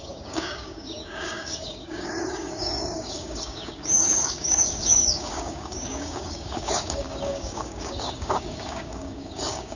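Small birds chirping, with a quick run of short, high repeated chirps about halfway through.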